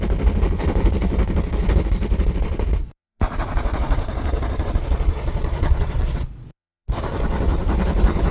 Sound effects > Objects / House appliances
Pencil scribbles/draws/writes/strokes fast for a long amount of time.